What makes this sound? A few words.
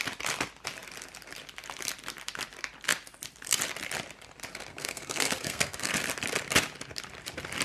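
packaging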